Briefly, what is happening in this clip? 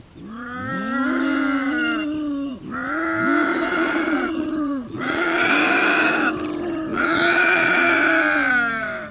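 Two bobcats yowling at each other in a standoff.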